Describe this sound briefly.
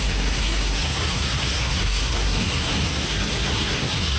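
Steady rushing outdoor background noise with a strong, uneven low rumble underneath.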